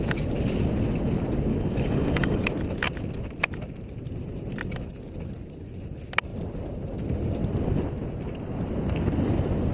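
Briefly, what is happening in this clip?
Mountain bike descending a rough dirt and gravel trail at speed: wind buffeting the microphone with the rush of tyres over dirt, swelling and easing with speed. Sharp clicks and knocks from the bike rattling over bumps and rocks now and then.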